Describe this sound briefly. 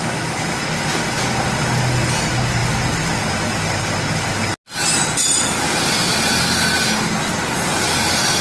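Metal lathe running while a cutting tool machines a screw conveyor shaft: a steady mechanical noise.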